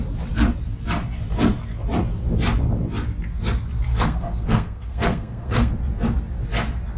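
Steam locomotive exhaust chuffing at a steady pace, about two beats a second, over a low rumble.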